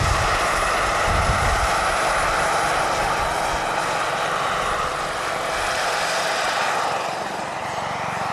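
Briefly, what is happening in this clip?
Turbine-powered large-scale RC Jet Ranger model helicopter flying a low pass: a steady turbine whine over the main and tail rotor noise, growing louder as it comes near.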